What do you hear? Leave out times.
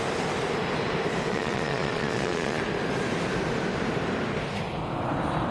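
New York City Subway A train running through an underground station: a steady, loud rumble of wheels and motors on the rails.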